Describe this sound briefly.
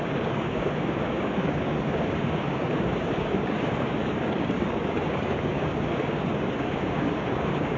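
Shallow rocky river flowing and splashing over boulders in small rapids: a steady, even rushing of water.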